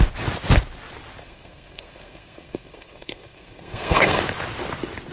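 A person chewing a mouthful of bread sandwich: three short wet mouth clicks about half a second apart, then quiet, then a soft breath near the end.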